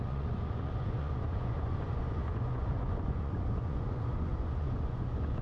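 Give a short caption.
Motorcycle riding at a steady speed: an even engine rumble with wind and tyre noise.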